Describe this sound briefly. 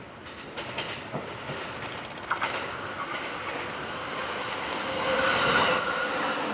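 JR 209 series 0 electric commuter train running through a station without stopping. A few sharp clicks of the wheels over rail joints are heard as it approaches.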